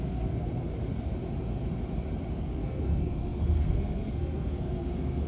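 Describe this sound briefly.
Steady low rumble of a bus's engine and tyres on the road, heard from inside the passenger cabin while it drives along.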